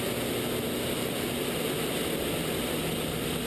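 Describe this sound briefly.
Extra 300 aerobatic plane's Lycoming six-cylinder engine and propeller droning steadily, heard from inside the cockpit during aerobatic manoeuvres.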